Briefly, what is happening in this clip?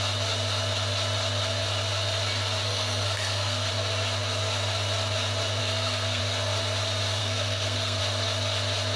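NutriPro personal blender running continuously, a steady low motor hum under a high whine, as it grinds tomatoes, green chillies and coriander into a thin green chutney.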